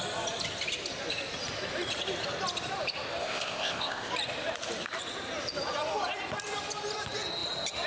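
Basketball game in a large gym: a ball bouncing on the hardwood court in repeated sharp knocks, over a steady echoing mix of player and spectator voices.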